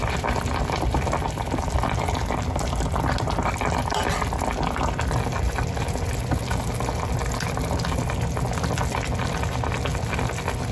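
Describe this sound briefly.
Pork kimchi stew boiling in a stainless steel pot, a steady bubbling, with a few sharp knocks scattered through.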